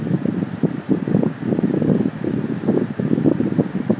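Indistinct store background noise: an uneven low rumble of activity, with rustling on the handheld phone's microphone as it moves through the aisles.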